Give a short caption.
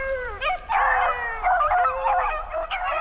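A pack of beagles baying as they run a freshly jumped rabbit's scent trail, their drawn-out, rising-and-falling calls overlapping.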